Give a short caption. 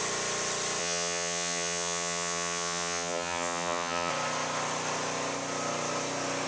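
Pressure washer engine running steadily while its wand sprays water onto a concrete floor, a hiss over the engine's hum.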